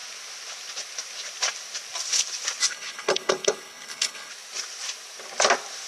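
Three quick knocks on a wooden front door about halfway through, then two more thumps near the end, over faint hiss and light scuffing.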